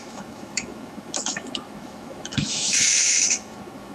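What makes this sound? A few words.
clicks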